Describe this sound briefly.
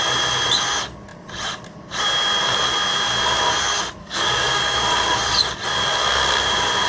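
Power drill boring into a broken steel bolt to drill it out after an easy-out failed. A few short trigger bursts come first.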